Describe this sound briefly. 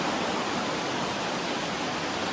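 Steady hiss of falling rain, even and unbroken, with no train passing.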